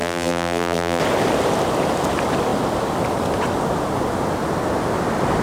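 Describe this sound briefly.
Ocean surf breaking and washing steadily.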